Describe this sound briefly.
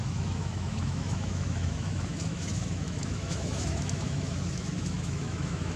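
Steady low rumble with an even hiss behind it: outdoor background noise.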